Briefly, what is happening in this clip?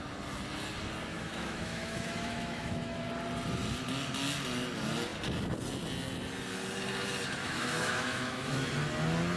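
A line of snowmobiles passing one after another, their engines running and overlapping, each one's pitch rising and falling as it goes by.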